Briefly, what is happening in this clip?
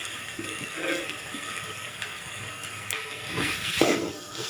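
A wooden spatula scraping and knocking against a metal kadhai while it stirs and mashes boiled potatoes into ground soya chunks.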